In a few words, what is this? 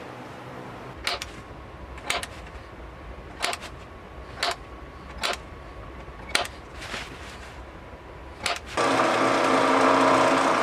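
drill press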